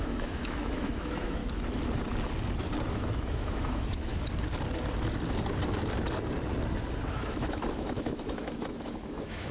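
Wind rushing over the microphone and the rumble of an electric mountain bike's Maxxis Assegai tyres rolling over a dirt trail, with scattered short clicks and rattles from the bike. The sound is steady and eases slightly near the end.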